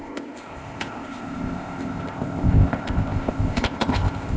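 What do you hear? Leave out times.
Airbus H125 (Esquilo B3) helicopter being started from cold.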